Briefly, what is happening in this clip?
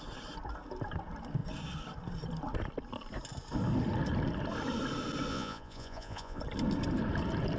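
Scuba diver breathing through a regulator underwater.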